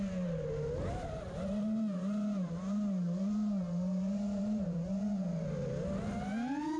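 Small multirotor drone's electric motors and propellers whining, the pitch wavering up and down with the throttle. Near the end it climbs to a higher pitch and then drops back sharply.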